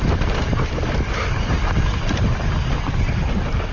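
Wind buffeting the microphone as a mountain bike descends a dirt trail at speed, with the tyres rumbling over the ground and scattered small knocks from the bike.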